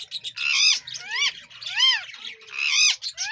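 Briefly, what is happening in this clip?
Rose-ringed parakeet calling.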